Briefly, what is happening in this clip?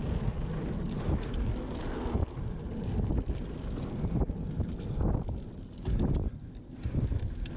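Mountain bike ridden over a dirt singletrack, heard from a camera on the rider: wind buffeting the microphone and tyres rolling over dirt, with frequent clicks and rattles from the bike.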